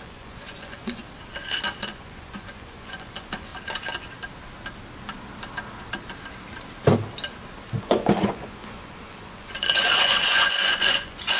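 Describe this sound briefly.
Damper piston and coil spring sliding and rattling inside a steel Harley-Davidson Sportster fork tube as the tube is tipped.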